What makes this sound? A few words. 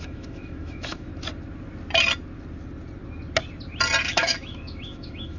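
knocks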